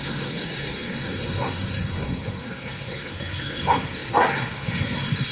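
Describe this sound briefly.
Dogs barking during a standoff: about six short barks, two of them quick pairs, the others single, over a steady background hiss.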